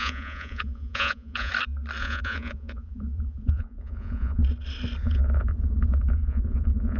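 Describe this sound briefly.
Steady heavy rumble of wind and handling noise on a hand-held action camera during a walk.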